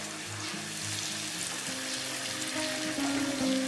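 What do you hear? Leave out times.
Batter-coated balut eggs deep-frying in a wok of hot oil, sizzling and bubbling.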